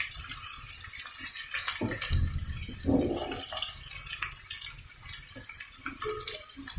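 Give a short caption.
Chopped amaranth leaves dropped by hand into a kadai of hot oil with garlic and spices: faint, irregular sizzling and crackling with the rustle of the leaves and a few soft knocks.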